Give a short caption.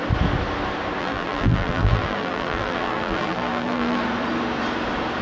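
Steady room hum with a few low thumps from the handheld camera moving.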